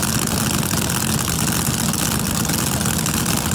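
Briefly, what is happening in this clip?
Supercharged V8 of a flat-bottom drag boat idling with a loping, surging beat.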